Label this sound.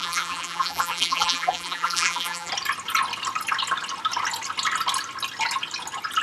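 dripping liquid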